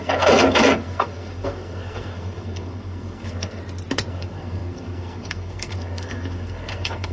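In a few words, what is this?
plastic connector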